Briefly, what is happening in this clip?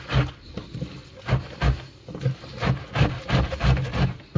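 Hands squeezing and kneading salted wild garlic shoots in a stainless steel sink.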